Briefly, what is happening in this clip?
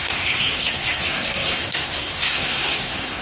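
Outdoor rural ambience with birds chirping, first in a quick series of short falling notes.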